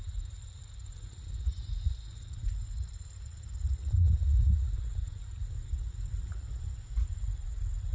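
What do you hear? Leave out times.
A steady, high-pitched outdoor insect chorus, trilling without a break, with irregular low gusts of wind buffeting the microphone.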